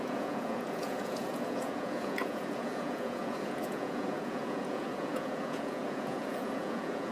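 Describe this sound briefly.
A steady, even background noise with a person faintly chewing a large mouthful of bacon cheeseburger, and a few soft clicks.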